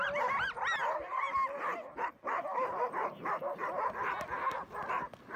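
Many sled dogs in harness yipping and barking at once, a dense chorus of short, overlapping, arching calls that thins out near the end: the excited clamour of dog teams at a race start.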